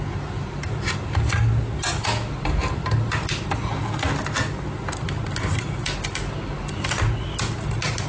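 Irregular light clicks and knocks of plastic and sheet metal as the faceplate of an RCD-series car radio head unit is handled and fitted onto its metal chassis.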